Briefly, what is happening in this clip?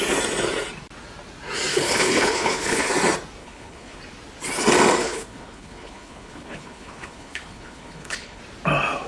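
A person eating ramen noodles.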